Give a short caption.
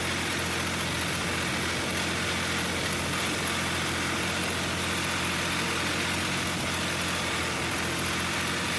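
Tractor diesel engine running steadily and loud, heard close from the driver's seat as the tractor pulls a disc harrow across the field.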